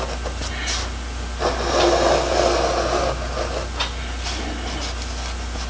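A pen writing on a lined notepad clipped to a clipboard: faint scratching strokes, the longest starting about one and a half seconds in and lasting nearly two seconds, over a low steady hum.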